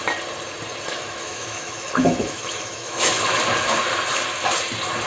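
Chopped spring onion sizzling in hot oil and melted margarine in a stainless steel pot, stirred with a wooden spoon. There is a dull knock about two and a half seconds in, and the sizzle swells about a second later.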